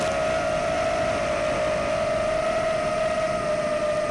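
FPV quadcopter's brushless motors and propellers whining at a steady, high pitch that dips slightly at the start, with a rush of air, heard from the drone's own onboard camera.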